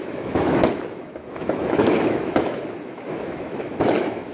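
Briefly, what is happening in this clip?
Aerial fireworks going off without a break.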